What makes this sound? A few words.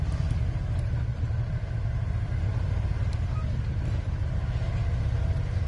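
UTV engine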